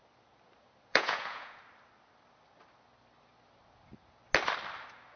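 Two blank-pistol shots about three and a half seconds apart, each a sharp crack with an echoing tail. They are the gunshot test of a dog's gun sureness during off-leash heeling in IPO obedience.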